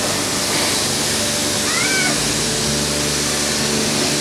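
High-pressure car-wash water gun spraying a car: a steady, even hiss of water jet. About halfway through comes a brief high-pitched squeal that rises and falls.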